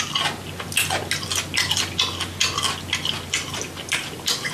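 Close-miked eating sounds from a crawfish boil: chewing, sucking and lip-smacking that come through as a run of short, irregular wet clicks.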